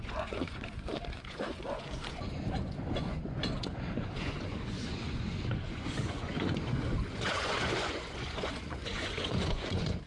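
A Solo Skiff rolling down a concrete boat ramp on its balloon sand-tire cart, with irregular knocks and rattles from the hull and the rods and gear aboard. Louder clunks come about two-thirds of the way in and near the end.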